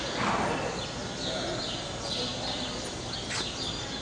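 Horses walking on the dirt footing of an indoor show arena, their hoofbeats under steady hall noise, with a sharp click about three and a half seconds in.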